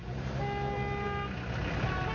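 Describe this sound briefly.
Car horns honking again and again, several at different pitches and often overlapping, over the running engines and road noise of a line of classic cars.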